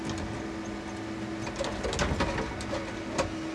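Timber truck's hydraulic crane running with a steady hum while its grapple lays a log mat onto the load: a cluster of wooden knocks and clatter about two seconds in, and one sharp knock near the end.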